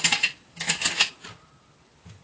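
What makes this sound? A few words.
soldering iron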